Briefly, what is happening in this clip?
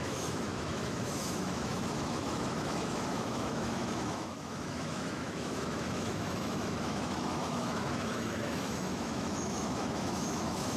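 Freight cars of a Florida East Coast Railway train, mostly tank cars, rolling past: a steady rumble and clatter of steel wheels on the rails, with now and then a faint wheel squeal.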